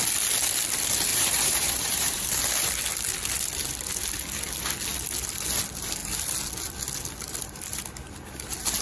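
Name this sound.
wrapping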